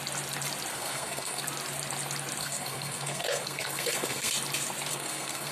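Rohu fish curry in yogurt gravy simmering in a kadai, with scattered bubbling pops and crackles, the loudest a little over halfway through. A steady low hum runs underneath.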